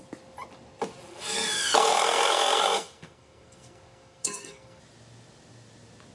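A cordless power tool runs for about a second and a half. Its motor whine rises in pitch, holds steady, then stops abruptly. A few light knocks come before it, and a sharp click follows about four and a half seconds in.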